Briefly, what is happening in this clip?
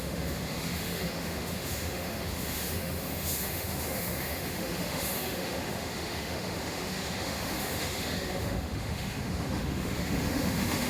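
Double-stack intermodal freight cars rolling past: a steady rumble and clatter of steel wheels on the rails, with a few sharp clicks scattered through.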